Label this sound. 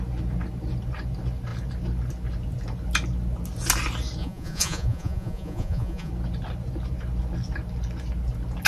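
chewing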